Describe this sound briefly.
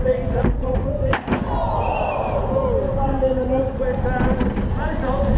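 Soapbox cart rolling fast downhill: a steady rumble of its wheels on wet tarmac with wind on the onboard microphone, under voices calling and shouting.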